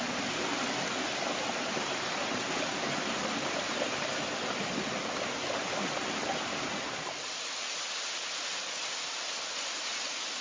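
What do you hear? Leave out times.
Waterfall: a steady, loud rush of falling water.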